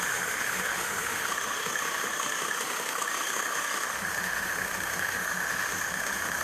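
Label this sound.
diesel engine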